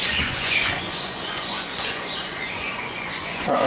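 Outdoor background of a steady high insect drone with faint bird chirps, a few light clicks, and a short, louder sound near the end.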